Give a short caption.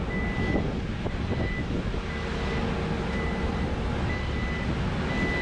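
Heavy diesel earthmoving machinery at work, a SANY SY500 excavator loading haul trucks: a steady low engine rumble, with a reversing alarm beeping evenly at one pitch throughout.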